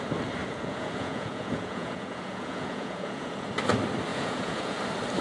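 Steady rush of a small river cascade, with a single splash about three and a half seconds in as a person's body plunges into the pool after jumping off a boulder.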